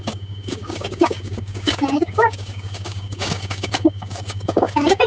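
Cardboard floor-puzzle pieces clicking and tapping on a laminate floor as a small child handles and fits them. The child makes a few short vocal sounds about one and a half seconds in and again near the end.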